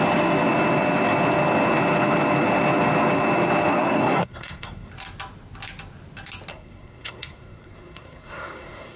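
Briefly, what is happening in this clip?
Belt grinder running with steel being ground against its abrasive belt.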